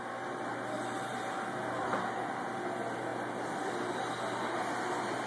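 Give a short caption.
Steady hall noise with indistinct crowd chatter in an ice rink, after the applause has died away.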